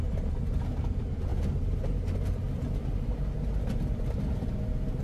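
Mercedes 1418 4x4 truck driving, its diesel engine running with a steady deep rumble and many small rattles and knocks over it.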